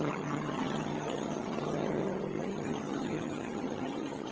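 A motor vehicle engine running steadily, its pitch wavering a little, with low voices under it.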